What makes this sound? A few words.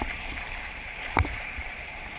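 river rapids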